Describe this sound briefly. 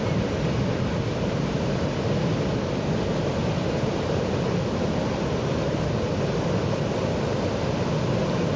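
Heavy surf from a strong swell at high tide, breaking continuously on a sandy beach: a steady, low rush of white water with no single wave standing out.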